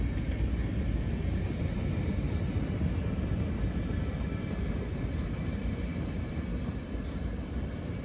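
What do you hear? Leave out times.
Freight train cars rolling past on the rails, a steady rumble of steel wheels that holds level throughout.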